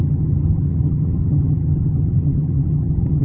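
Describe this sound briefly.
Steady low roar of a jet airliner's engines and rushing air, heard from inside the cabin during the climb after takeoff, with a faint steady whine above it.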